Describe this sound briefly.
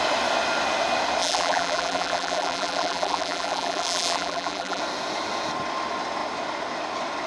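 A GM diesel-electric locomotive rolls slowly past.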